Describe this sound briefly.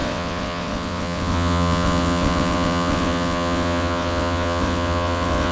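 JCB 3DX backhoe loader's diesel engine running as the machine works, growing louder as it comes near.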